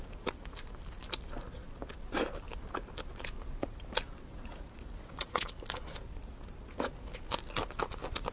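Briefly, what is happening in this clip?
Close-miked eating: a person chewing and biting spicy sauce-soaked perilla leaves, with many irregular sharp crunches and wet mouth clicks.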